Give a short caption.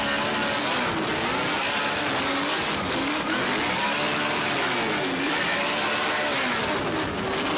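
LS-swapped V8 of a 1000 hp BMW E92 M3 drift car, heard from inside the cabin.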